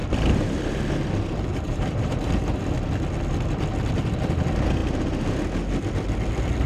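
A Sling TSi's Rotax 915 iS four-cylinder turbocharged engine and propeller come in suddenly about a third of half a second in, most likely the engine catching on start-up, then run steadily at low power, heard from inside the cockpit.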